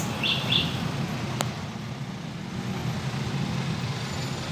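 Road traffic with vehicle engines running, a steady low rumble. Two short high chirps come under a second in, and a sharp click about one and a half seconds in.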